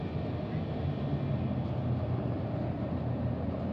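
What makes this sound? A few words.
ambient noise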